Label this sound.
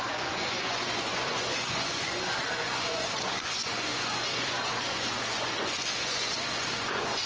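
workshop ambience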